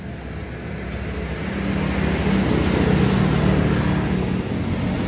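A motor vehicle's engine running, a low hum that grows steadily louder from about one and a half seconds in.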